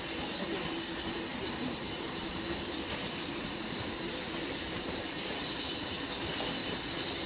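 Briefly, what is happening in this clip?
Electric multiple-unit passenger train rolling slowly over the station tracks, its wheels squealing on the rails in a high squeal of several steady tones over a low steady hum.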